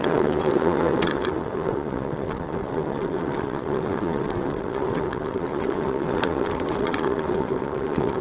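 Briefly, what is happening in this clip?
Bicycle riding noise picked up by a bike-mounted camera: tyres rolling on asphalt and wind on the microphone, with a steady hum and small rattles and clicks from the bike and mount over bumps.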